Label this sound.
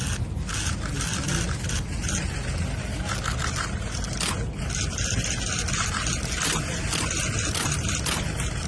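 camera shutter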